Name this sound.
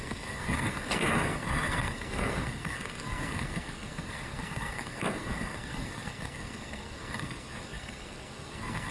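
wind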